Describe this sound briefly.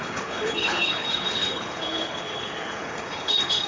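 A spool of manjha (kite string) spinning on its reel as the string is wound.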